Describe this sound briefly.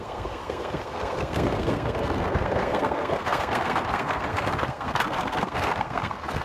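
Train running at speed, heard from an open door: a steady rumble of wheels on rails with irregular knocks, and wind buffeting the microphone.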